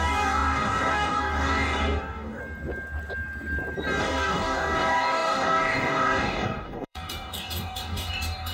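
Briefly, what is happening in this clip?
Diesel freight locomotive sounding its air horn for grade crossings over the steady low rumble of its engine.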